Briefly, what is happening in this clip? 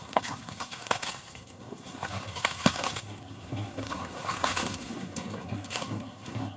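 Hands digging through thick wet mud, with irregular squelches and slaps.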